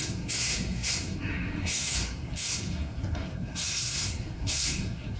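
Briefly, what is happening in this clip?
Rust-Oleum Camouflage aerosol spray paint can hissing in about a dozen short bursts, two of them longer, as a lighter camo colour is sprayed over black.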